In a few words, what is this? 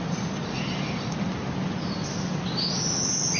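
birds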